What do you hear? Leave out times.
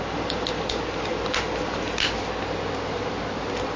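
A few light clicks and a short clatter of small tools being handled.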